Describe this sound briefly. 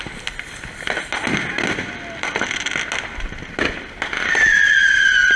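Fireworks and firecrackers going off all around, with irregular sharp bangs and pops.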